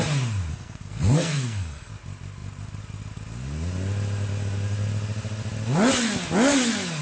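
Kawasaki Ninja ZX-10R's 998 cc inline-four revved while standing: two quick throttle blips, then a held rev of about two seconds, then two more sharp blips near the end.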